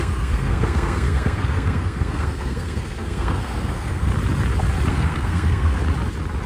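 Steady wind buffeting the microphone of a sailing yacht under way at speed, a loud, even rumble with no distinct events.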